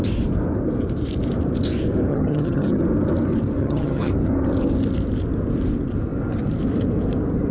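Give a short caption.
Steady wind rumble on the microphone. A few short rustles come through it as the cast net's rope is pulled in hand over hand.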